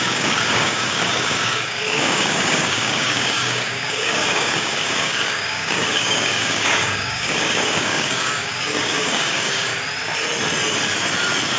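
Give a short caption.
Angle grinder grinding steel.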